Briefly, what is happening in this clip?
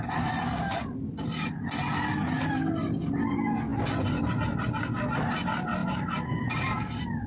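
Wire balloon whisk beating pudding mixture in a nonstick pot: a fast, steady run of scraping clicks as the wires strike and rub the pot. Gliding pitched calls are heard in the background now and then.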